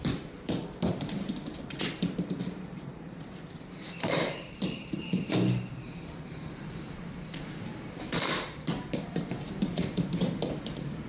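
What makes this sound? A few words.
cricket bat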